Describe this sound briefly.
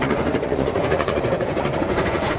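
Steam-hauled train of the LMS Princess Coronation class Pacific 6233 Duchess of Sutherland.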